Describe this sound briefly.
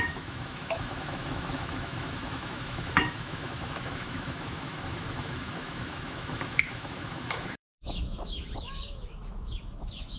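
Chopped onion and tomato frying in a stainless steel pan, a steady sizzle with a few taps of a wooden spoon against the pan.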